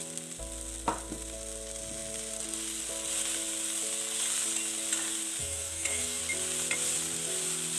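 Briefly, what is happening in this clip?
Chopped coriander leaves sizzling in hot oil with green chillies and garlic in a kadai, stirred with a spatula that scrapes and taps against the pan.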